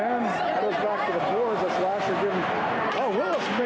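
Mostly speech: voices talking throughout, with faint light clicks, likely from the hockey play on the ice, behind them.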